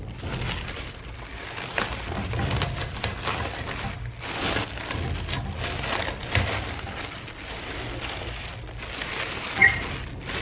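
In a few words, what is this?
plastic film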